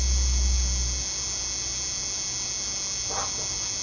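Low electrical hum over a steady faint hiss of background noise; the hum cuts off about half a second in, and a faint brief sound comes near the end.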